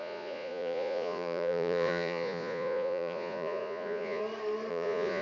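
Ferrari Formula 1 car's turbocharged V6 engine revving high as the car spins donuts with its rear tyres spinning and smoking. The engine note wavers up and down, dipping sharply about one and a half seconds in.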